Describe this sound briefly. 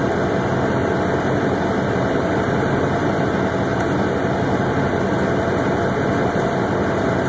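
Steady hum of a parked truck's engine idling, heard from inside the cab.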